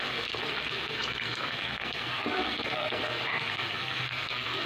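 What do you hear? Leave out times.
Chicken and potato pinwheels deep-frying in hot oil in a wok: a steady sizzle with many small crackling pops.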